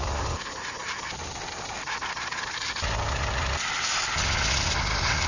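Airbrush spraying paint: a steady hiss of air and paint mist, with a low hum underneath that drops out twice.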